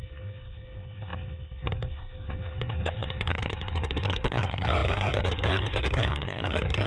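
Wind rushing over the microphone of a camera mounted on a tandem hang glider in flight: a steady low rumble that turns louder and rougher, with crackling buffets, from about one and a half to two and a half seconds in.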